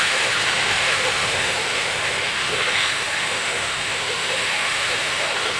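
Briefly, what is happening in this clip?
Dosa batter sizzling on a hot ghee-greased tawa as it is poured and spread in circles with a metal cup.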